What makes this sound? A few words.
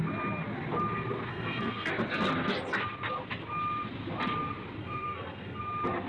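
reversing alarm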